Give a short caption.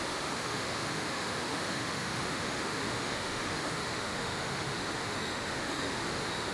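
Steady rushing noise of flowing water, even and unbroken.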